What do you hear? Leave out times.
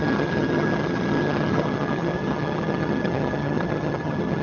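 Radio-controlled 3D aerobatic model airplane's motor and propeller running steadily, heard from a camera mounted on the plane: a loud, steady whine over rushing wind on the microphone.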